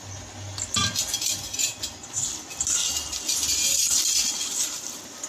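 A hand mixing chopped colocasia leaves into gram-flour batter in a bowl, squelching and rustling, with a few sharp clinks against the bowl.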